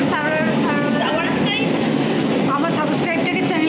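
Women talking close to the microphone over the steady running noise of a metro train carriage in motion.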